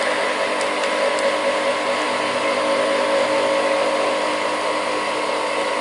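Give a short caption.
Industrial sewing machine stitching elastic onto cotton fabric.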